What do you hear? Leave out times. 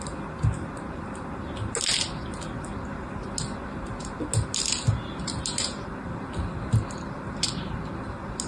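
A small blade cutting and prying into a lump of crumbly pressed soap, giving soft crisp crunches and clicks at irregular intervals.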